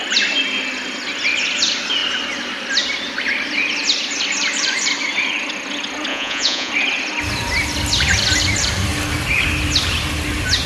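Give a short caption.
Rainforest ambience: birds chirping in repeated short clusters of high calls.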